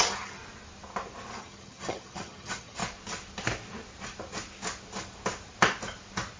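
Knife chopping garlic on a cutting board: a short rustle at the start, then a run of light, even taps, about three a second.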